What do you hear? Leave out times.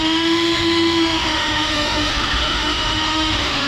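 Electric power tool running a 320-grit sanding paper over a stainless-steel exhaust pipe, a steady motor whine that sags in pitch and recovers several times as the abrasive is pressed on.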